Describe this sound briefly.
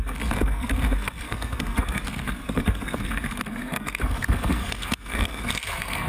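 Wind buffeting the microphone of a board-mounted camera while a kiteboard planes over choppy water, with the rushing hiss and slap of water and spray.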